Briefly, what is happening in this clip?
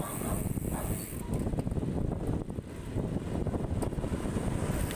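Wind buffeting the microphone of a handlebar-mounted phone on a moving motorcycle, a steady rumbling rush, with the motorcycle's engine and road noise underneath.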